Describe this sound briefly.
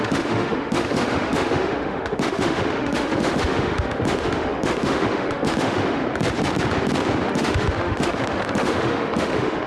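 Aerial fireworks shells bursting in a dense, unbroken run of rapid bangs and crackles.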